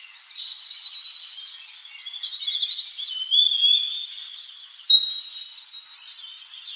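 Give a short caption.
Songbirds singing: a busy string of chirps, trills and short whistled phrases.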